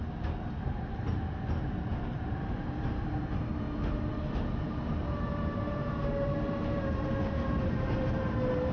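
MÁV class 480 (Bombardier TRAXX) electric locomotive pulling a passenger train slowly into a platform: a whine of several steady tones that slowly falls in pitch as the train slows, with a few sharp clicks from the wheels on the rails, growing gradually louder as it comes closer.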